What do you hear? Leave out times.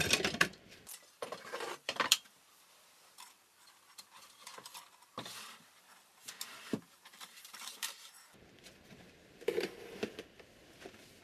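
Equipment and boxes being set down and shifted about on a shelf: irregular knocks, clinks and rattles in scattered bursts.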